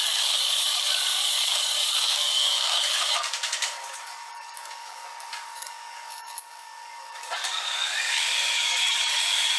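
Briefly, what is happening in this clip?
Metal lathe cutting: a parting blade feeds into a spinning workpiece with a steady high-pitched whine.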